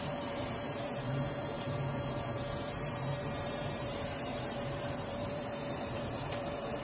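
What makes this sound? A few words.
fuel injector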